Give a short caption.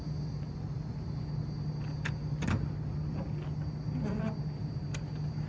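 Metal clanks and two short creaks as the rear door latches of a semi-trailer are worked by hand, over the steady hum of the truck's idling engine. The clanks come irregularly.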